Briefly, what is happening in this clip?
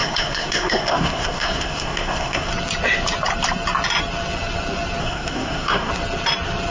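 A fork beating eggs in a small ceramic bowl.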